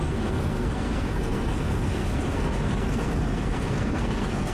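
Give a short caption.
Steady rumble of a Norfolk Southern freight train's diesel locomotives, led by an EMD SD70ACe, heard from a car driving alongside.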